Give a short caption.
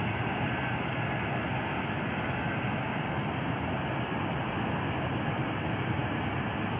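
Loud, steady engine drone inside a C-17 cargo hold as a heavy tanker truck drives slowly toward the ramp, with faint whines that rise and fall now and then.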